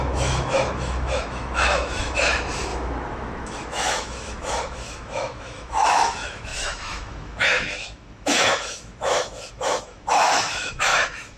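A man breathing hard while snatching a 32 kg kettlebell, with short forceful exhales about one a second that grow louder and sharper in the second half.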